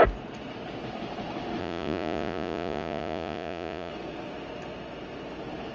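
Freight train of autorack cars rolling steadily past, the wheels on the rails heard from inside a car. Just after the start, a louder sound with a steady pitch cuts off suddenly.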